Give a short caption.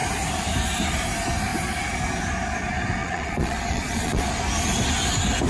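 Railway train running along the track with a steady rumbling noise and wheels clicking over rail joints.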